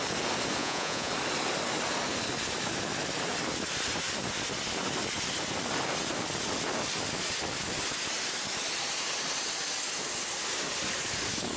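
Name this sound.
steam locomotive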